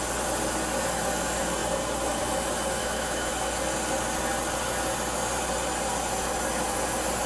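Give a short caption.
Shop dust collector and bandsaw running.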